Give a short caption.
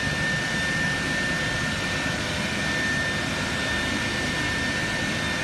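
Three-spindle CNC router running, its 4.5 kW, 18,000 rpm spindle routing grooves into a white panel, with a steady high whine over the cutting noise.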